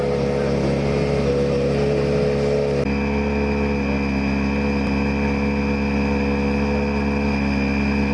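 Rally car engine idling steadily: an even, unchanging hum with a thin high whine above it, its tone shifting slightly about a third of the way in.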